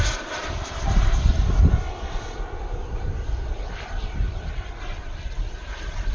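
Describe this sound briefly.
Turbine engine of an RC J-10 model jet whining as it flies past overhead.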